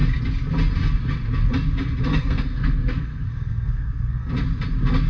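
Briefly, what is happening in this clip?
Freight train of tank cars and boxcars rolling past: a steady low rumble with repeated sharp clacks as the wheels pass over rail joints.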